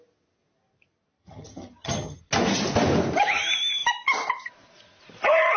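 A dog barking and whining, starting about one and a half seconds in, with a couple of sharp knocks about four seconds in.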